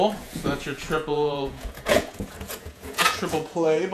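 A man's voice making a few short vocal sounds that are not clear words, with a few sharp knocks from cardboard card boxes being handled in between.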